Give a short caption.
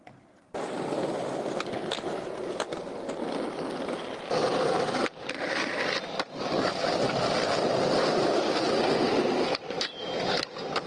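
Skateboard wheels rolling over the skatepark's asphalt, cut by sharp clacks and knocks as boards pop, hit ledges and land.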